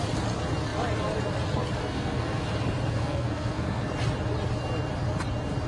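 Steady low rumble of vehicle engines running, with faint voices in the background.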